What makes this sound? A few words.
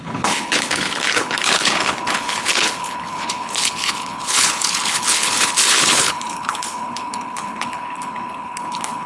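plastic packaging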